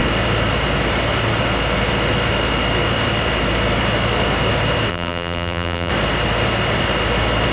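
Steady engine drone of fire-service machinery, unchanging throughout, with a low hum and two steady high-pitched whines over it.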